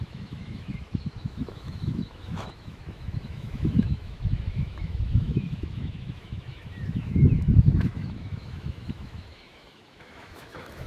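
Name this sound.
handling noise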